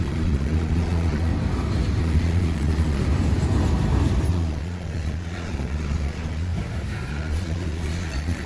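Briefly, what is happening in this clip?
Freight train cars rolling past close by, their wheels running steadily on the rails with a continuous low rumble.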